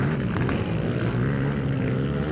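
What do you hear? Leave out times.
Several motocross dirt bikes racing past, their engines revving up and down in pitch as the riders work the throttle through the track.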